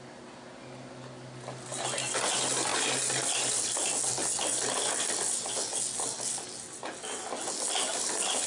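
Hard plastic toys on a baby jumper's activity tray rattling and clacking in quick, irregular clatters as the baby bats and spins them. The clatter starts about one and a half seconds in.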